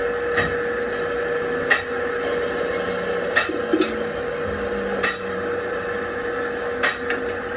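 Steady hum of metalworking machinery, with six sharp metallic clicks at an even pace, a little under two seconds apart.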